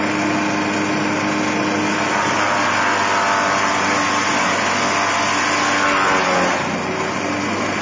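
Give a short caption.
Electric-motor-driven palm frond shredder running with a steady mechanical hum. Several times, longer stretches of harsher chopping noise rise over the hum as fronds are fed in and cut.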